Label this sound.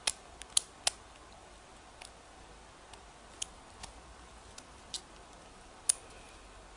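plastic parts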